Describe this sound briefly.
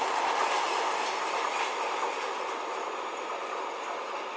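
Freight train of tank wagons behind a VR Sr1 electric locomotive rolling past at speed, the wheels clattering steadily. The sound stays loud for most of the pass.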